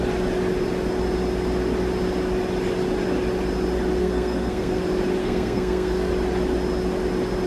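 Steady machine hum with a constant mid-pitched tone and an even hiss, unchanging throughout.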